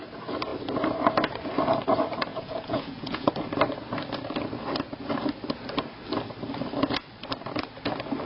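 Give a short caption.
Wooden snake cube puzzle being twisted and folded by hand into its finished cube: its small wooden blocks click and knock against each other in quick, irregular ticks.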